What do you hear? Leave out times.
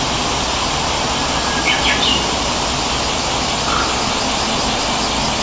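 Steady background hiss.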